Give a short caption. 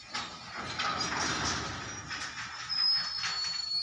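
Freight wagons rolling slowly through a railway yard during shunting: wheel flanges squealing in short high-pitched whines.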